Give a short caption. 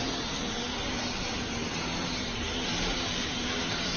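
String trimmer's small two-stroke engine idling steadily with a constant hiss.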